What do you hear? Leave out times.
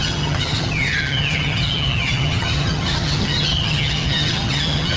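Forest ambience: a bird calling again and again with short downward-sliding whistles, over a steady low rumble.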